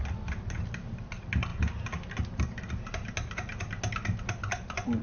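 Rapid, irregular clicking and scraping of a utensil against a bowl as spices are stirred into thick yogurt.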